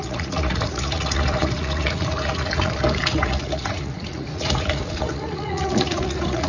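Tap water running and splashing as a baby is washed at a sink: a steady rush broken by irregular splashes.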